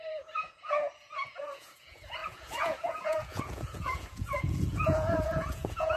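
Beagle-type scent hound giving tongue on a rabbit hunt: repeated yelping cries, some short and some drawn out into a held bay. A low rumble sits under the cries from about one and a half seconds in until near the end.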